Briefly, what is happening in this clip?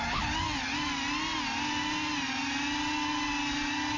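FPV drone's motors and propellers buzzing steadily, the pitch wavering up and down as the throttle changes.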